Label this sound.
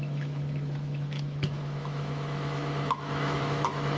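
kitchenware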